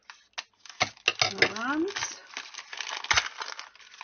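Scissors snipping into a paper wrapper, with a couple of sharp clicks, then paper crinkling and rustling as the package is opened and unfolded by hand.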